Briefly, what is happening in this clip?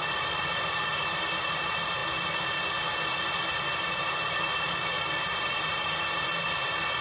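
Z Tech QM Plus laser engraver running while it engraves sterling silver: a steady rushing machine noise, like a fan or blower, with several steady high tones on top.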